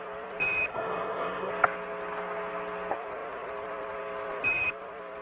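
Steady electrical buzzing hum of a radio transmission channel, broken by two short high beeps about four seconds apart, Quindar-style tones of the kind that keyed Apollo radio transmissions. A sharp click falls between the beeps.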